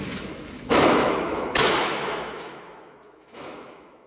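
Staccato XC pistol firing: a shot at the start, then two louder shots about a second and just under two seconds in, each echoing and slowly dying away in the enclosed range. A fainter report follows about three and a half seconds in.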